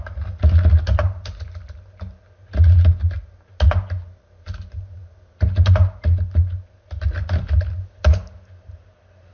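Computer keyboard typing: clusters of keystroke clicks, each with a dull low thud, in short bursts with pauses between, as a command is typed at a terminal.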